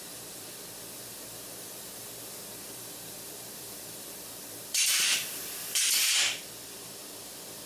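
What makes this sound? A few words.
compressed air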